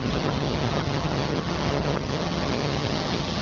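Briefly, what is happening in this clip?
Motorboat engine running steadily at towing speed, a constant low drone under the rush of the churning wake.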